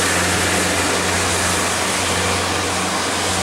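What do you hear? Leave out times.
Road traffic.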